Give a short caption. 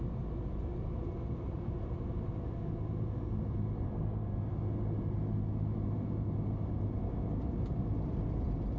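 Cabin noise of a Cessna Caravan rolling on the runway: the steady drone of its turboprop engine and propeller, heard from inside the cabin.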